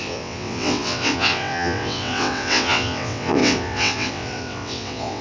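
Cleaver slicing raw meat on a plastic cutting board: irregular knocks of the blade against the board, the loudest about three seconds in.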